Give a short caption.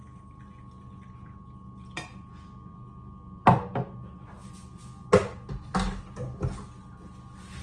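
Clinks and knocks of a ceramic mug and a glass coffee carafe being handled and set down on a kitchen counter.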